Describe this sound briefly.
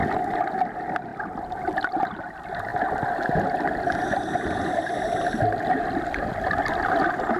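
Underwater sound picked up by a submerged camera: a steady, muffled rush and gurgle of water, with a few brief higher-pitched sounds scattered through it.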